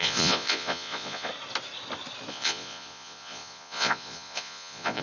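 Scattered sharp clicks and knocks of hands working at an aluminum square-tube hold-down bar on a snowmobile ski. There is a quick cluster in the first second, then single knocks about a second apart.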